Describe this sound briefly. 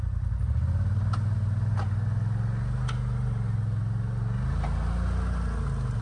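Gravely riding mower's engine running continuously, its pitch dipping and rising several times.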